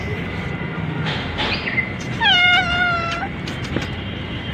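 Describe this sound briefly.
Calico cat meowing: about five separate meows spread out with pauses between, each curving down in pitch.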